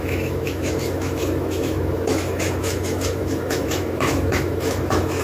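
Scissors snipping paper: quiet at first, then about five sharp clicks in the second half.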